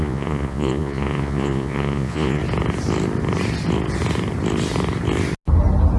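A kitten purring faintly and steadily, the purr pulsing about twice a second with its breathing. It cuts off about five and a half seconds in and gives way to a low hum.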